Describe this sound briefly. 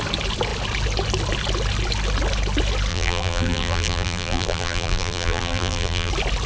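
Water trickling and splashing steadily in a garden fish pond's water feature, kept flowing by a pond pump.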